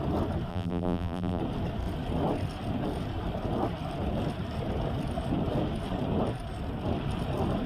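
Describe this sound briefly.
Riding noise from a Tern Verge folding bike on the road: a steady low rush of wind over the handlebar camera's microphone and rolling tyres, swelling in irregular gusts.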